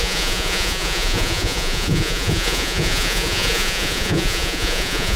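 Sliced red onion and garlic sizzling steadily in olive oil in a nonstick frying pan as they are stir-fried with a spatula. The spatula knocks and scrapes against the pan a few times in the middle.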